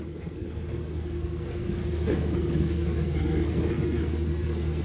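Caterpillar 305.5E2 mini excavator's diesel engine running under load with a steady whine, growing louder over the first couple of seconds as the bucket digs into the rubble.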